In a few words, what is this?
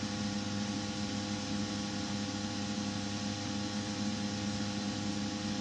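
blower motor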